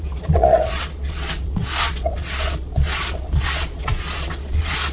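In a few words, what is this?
grout float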